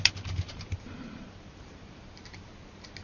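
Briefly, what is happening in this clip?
Small metal parts clicking and clinking as a hex key turns a tiny grub screw in the blade clamp of a titanium jeweler's saw frame. A couple of soft clicks come first.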